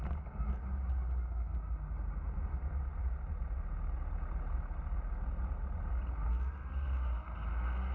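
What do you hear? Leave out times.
Motorcycle engine running on the move, its pitch rising and falling several times with the throttle and gear changes. A heavy wind rumble on the microphone runs under it throughout.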